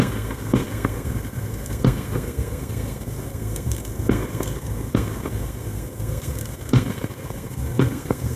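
Aerial firework shells bursting: seven sharp bangs at uneven intervals.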